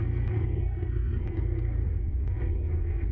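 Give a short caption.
Tuned 260 PS VW Golf V TDI race car's diesel engine running hard under load, heard from inside the stripped cabin. The engine note steps up and down several times as the car accelerates and slows through the corners.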